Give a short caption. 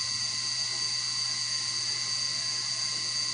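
Steady electrical-mechanical hum with a constant high-pitched whine over it, unchanging throughout.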